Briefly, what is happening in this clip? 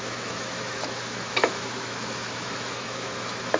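Sausage, meat and peppers frying in a stainless steel pot with a steady sizzle, stirred with a wooden spatula. Sharp clicks and knocks come at irregular moments.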